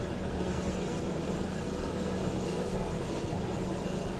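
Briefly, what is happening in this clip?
Heavy diesel mining machinery running steadily: a continuous engine drone.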